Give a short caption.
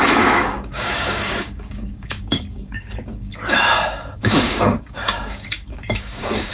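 Breathing through the mouth, hissed in and blown out in several short, sharp breaths, the way an eater cools a mouth burning from very spicy noodles. A few light clicks are heard among the breaths.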